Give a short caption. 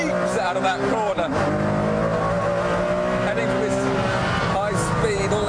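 Ferrari Enzo's 6-litre V12 at hard throttle on a race track, its note climbing in pitch through each gear and broken by several quick gear changes.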